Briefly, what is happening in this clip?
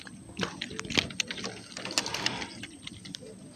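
A small, just-landed mullet being handled: irregular light clicks and knocks.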